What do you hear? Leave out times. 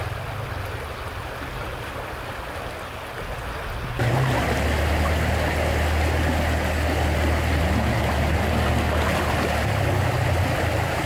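Shallow creek water running over a gravel riffle.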